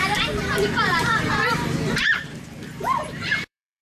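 Several people's voices talking and calling out, with one loud, high call about two seconds in; the sound then cuts off to dead silence shortly before the end.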